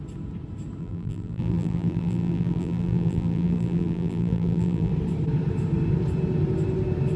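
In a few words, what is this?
rumble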